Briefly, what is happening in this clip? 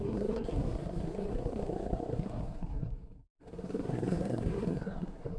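Motorcycle engine running steadily while the bike is ridden.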